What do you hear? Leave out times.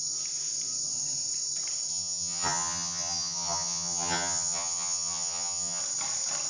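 Macaroni frying in a pan, a steady high sizzle, with chopsticks scraping and tapping against the pan as it is stirred.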